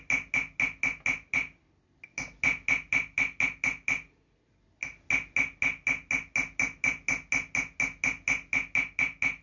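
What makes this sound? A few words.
chasing hammer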